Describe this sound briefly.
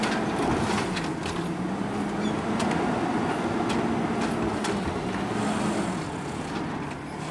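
Natural-gas automated side-loader garbage truck servicing carts: the engine runs with its pitch rising and falling as the hydraulic arm works, with repeated clanks and bangs of carts and trash.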